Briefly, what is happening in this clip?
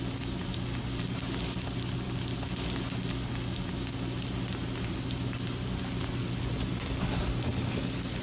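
Pizza rolls sizzling faintly on a baking sheet: scattered small pops and crackles over a soft hiss. A steady low hum lies underneath.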